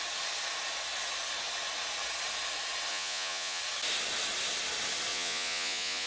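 Handheld plasma cutter cutting steel plate: a steady hiss of air and arc that steps up louder and brighter about four seconds in.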